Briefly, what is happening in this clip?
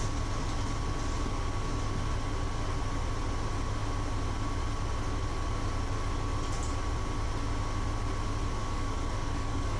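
A machine running with a steady low hum, a constant thin whine and an even rush of noise.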